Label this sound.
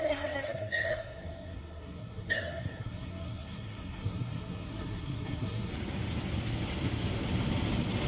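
steam locomotive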